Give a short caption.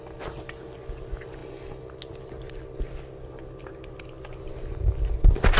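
Cats eating wet cat food from plastic bowls, with faint wet chewing and small clicks. A steady low hum runs underneath, and a few louder knocks stand out.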